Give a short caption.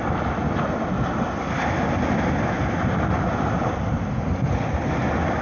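Small waves breaking and washing up a sandy beach.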